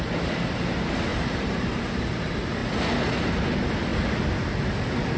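Steady low rumble of an R211 subway train running away down the tunnel, with a brief brighter hiss about two and a half seconds in.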